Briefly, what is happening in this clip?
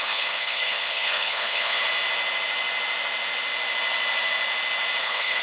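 KOR-IT K-806 electric core drill, with its 1500-watt motor, running steadily on its stand as the core bit is fed down into a concrete slab. A constant high motor whine sits over the grinding of the bit in the concrete.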